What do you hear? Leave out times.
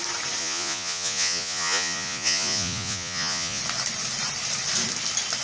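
Chopped onions frying in mustard oil in a metal kadhai, sizzling steadily, while a spatula stirs them and now and then clicks and scrapes against the pan.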